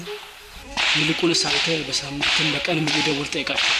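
A man's low voice speaking in short broken phrases, with two stretches of hiss laid over it, the first about a second in and the second midway through.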